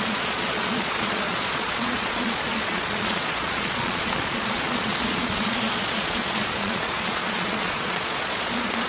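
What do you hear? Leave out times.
Steady rain sound: an even hiss of falling rain, with a faint low wavering tone underneath that comes and goes.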